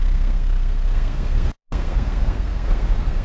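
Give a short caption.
Lamborghini Huracán LP610-4's 5.2-litre V10 at full throttle, heard from inside the cabin, its note climbing through the gears while wind and road noise build at top speed.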